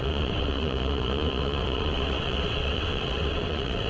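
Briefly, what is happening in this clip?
2023 KTM 500 EXC-F dirt bike riding at steady road speed: heavy wind rush over the microphone, with its single-cylinder four-stroke engine running steadily underneath.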